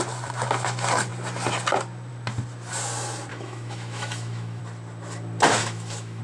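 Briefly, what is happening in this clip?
Hands handling a card box and hard plastic card cases on a table.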